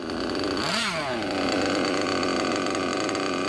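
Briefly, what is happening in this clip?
Nitro glow engine of a 1/8-scale RC buggy running with a steady high pitch.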